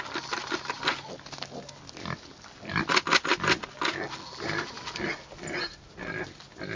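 A boar grunting in short, repeated grunts, with a quick run of them about two and a half seconds in, then single grunts every half second or so.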